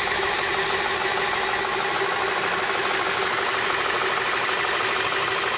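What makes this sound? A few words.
car engine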